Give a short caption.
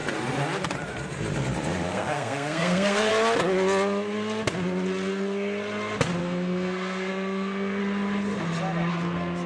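Rally cars accelerating hard along a stage, the engine note climbing in pitch and dropping sharply at each gear change, several times over, with a few sharp cracks at some of the shifts.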